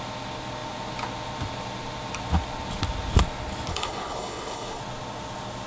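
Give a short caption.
Scattered clicks and knocks from handling a Rayovac Sportsman LED flashlight in the hand.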